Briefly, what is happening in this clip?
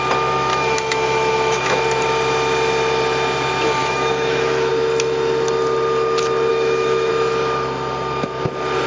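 Kubota tractor's diesel engine running steadily at about 2,000 rpm, driving the hydraulics of a three-point log splitter, while logs crack and splinter apart on the splitting wedge.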